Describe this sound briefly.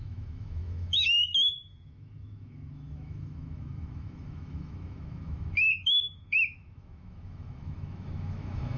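Orange-headed thrush singing.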